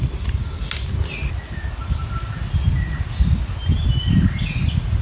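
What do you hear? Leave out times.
Birds chirping, short scattered calls, over a steady low rumble.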